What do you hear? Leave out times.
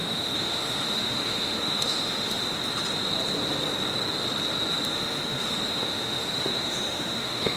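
Insects shrilling steadily at one high pitch, cricket-like and unbroken, over a background hiss.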